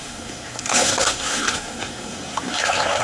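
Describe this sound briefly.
Shallow pond water sloshing and trickling around people wading through it.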